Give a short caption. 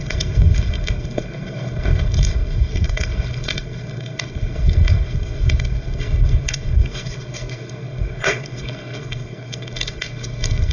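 Hands crushing a block of gym chalk into chunks: dry crunching and crumbling, with sharp snaps as pieces break off, over a steady low hum.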